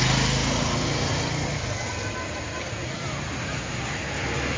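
Low, steady engine rumble of a motor vehicle, loudest at the start and fading over the first two seconds, over a haze of outdoor background noise.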